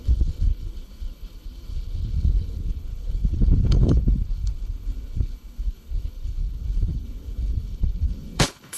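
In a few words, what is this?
rifle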